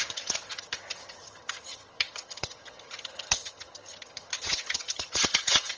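Trading-card pack wrapper being opened by hand: plastic crinkling and tearing, a quick irregular string of crackles, with cards shuffled against it.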